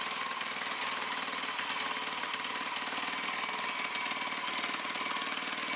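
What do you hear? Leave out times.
Ducati Cucciolo small four-stroke single-cylinder bicycle engine running steadily.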